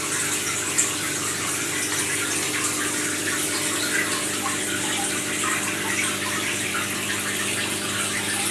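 Aquarium water trickling and splashing steadily, with a faint steady hum underneath. There is one small click about a second in.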